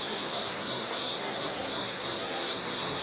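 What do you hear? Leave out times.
A steady, high-pitched insect trill, finely pulsing and unbroken, over a background hiss of outdoor noise, with a few faint ticks.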